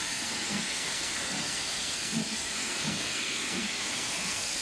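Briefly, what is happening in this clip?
Steady hiss of steam escaping from LMS 8F 2-8-0 steam locomotive No. 48431.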